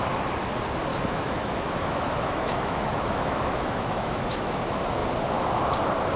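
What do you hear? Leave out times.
Crickets chirping faintly in a steady high-pitched chorus.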